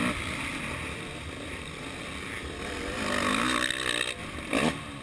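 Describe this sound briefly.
Dirt bike engine heard from on board, revving up and down over and over as the rider accelerates and shifts.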